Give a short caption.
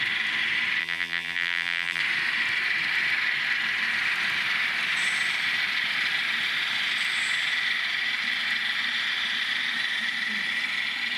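N scale model container train running along the track.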